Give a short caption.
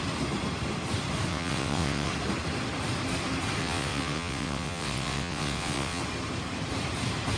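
A locomotive-hauled Taiwan Railways Chu-kuang Express train running through an underground station without stopping.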